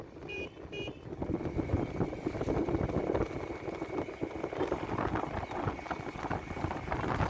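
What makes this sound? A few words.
vehicle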